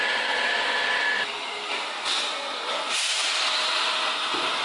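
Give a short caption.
Factory floor machinery noise.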